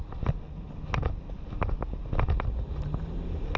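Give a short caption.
A bunch of keys jangling in hand with footsteps while walking, over low street-traffic noise. Many irregular sharp clicks.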